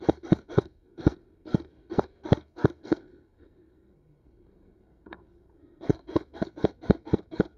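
Airsoft rifle firing a string of rapid single shots, about four a second, in two runs of roughly a dozen shots with a pause of about three seconds between them.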